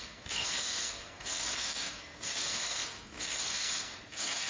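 Automatic KN95 mask production machine running: a loud hiss that breaks off briefly about once a second, in time with the machine's cycle.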